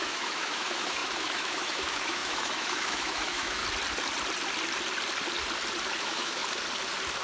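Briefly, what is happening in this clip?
Steady rushing of flowing water, like a stream or small rapids.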